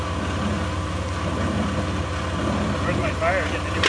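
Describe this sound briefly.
Jeep engine running at a low, steady idle as the Jeep crawls slowly down a rock ledge.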